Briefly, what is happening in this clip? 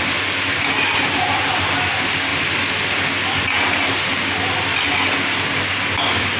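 Pakoras deep-frying in hot oil in a steel kadai, a steady sizzle, with a metal slotted spoon clinking against the pan about a dozen times as they are stirred and turned.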